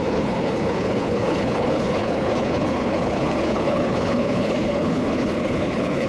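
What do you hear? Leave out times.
Tokyo Metro 18000 series subway train running, heard from inside the car: a loud, steady rumble of wheels on rail with humming tones that drift slowly up and down in pitch as the speed changes.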